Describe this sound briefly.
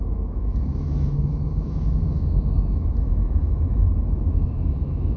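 Car driving on a highway: steady low road and tyre rumble.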